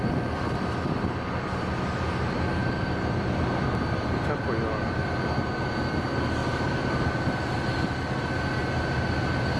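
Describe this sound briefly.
Diesel locomotives idling: a steady low engine drone with a constant high whine over it.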